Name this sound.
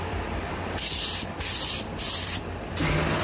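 spray gun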